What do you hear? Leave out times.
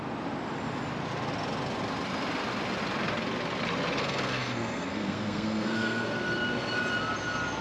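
Road traffic at a busy intersection: trucks and cars pulling away and passing close, their engines rising in pitch as they accelerate.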